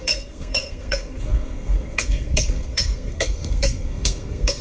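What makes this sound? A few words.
metal tapping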